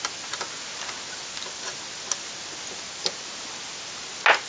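Scattered faint clicks and taps of hand tools and a printed circuit board being handled on a workbench, with a sharp clack about four and a half seconds in and another just after.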